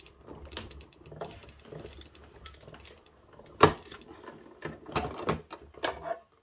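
Hand-cranked die-cutting machine being turned, the plate stack with a letter die and thick glitter paper rolling through the rollers with irregular clicks and knocks. The loudest knock comes about three and a half seconds in, and the sound cuts off abruptly about a second before the end.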